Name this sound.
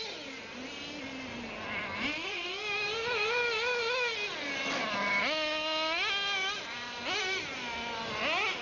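RC nitro engine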